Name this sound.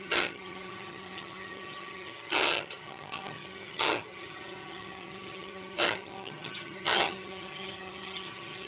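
facing machine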